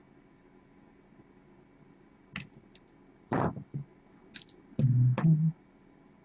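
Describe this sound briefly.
Scattered sharp clicks and taps of small wire cutters, jumper wires and components being handled on a tabletop.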